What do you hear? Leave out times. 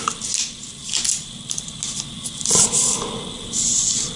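Plastic wrapping and a phone's protective film rustling, with light clicks as a new smartphone is handled and turned over.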